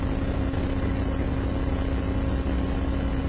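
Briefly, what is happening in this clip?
Steady room tone: a constant hiss with an unchanging electrical hum, no other events.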